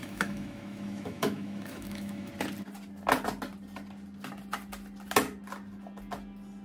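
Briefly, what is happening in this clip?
Knocks and clatters of toiletries and containers being handled and set down in a wooden drawer.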